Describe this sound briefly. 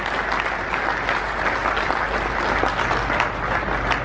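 Crowd applauding: a dense, steady patter of many hands clapping.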